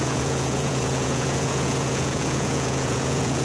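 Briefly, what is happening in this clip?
Small aircraft's engine and propeller running steadily in flight, under heavy wind rush on the microphone.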